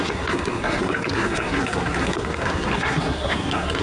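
Goat biting and chewing a tomato: a scatter of short smacking clicks.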